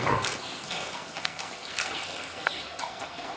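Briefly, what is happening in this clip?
A large pig grunting at close range.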